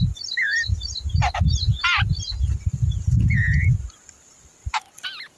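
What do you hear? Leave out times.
Babblers calling at their nest.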